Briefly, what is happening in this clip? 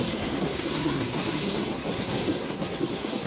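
Freight train cars rolling past close by: a steady rumble of steel wheels on the rails with a rapid, irregular clicking and clacking as the wheels cross the rail joints.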